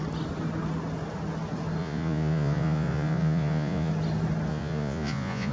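A motor running with a steady hum that steps down to a lower pitch about four and a half seconds in, over a background hiss; a few faint clicks.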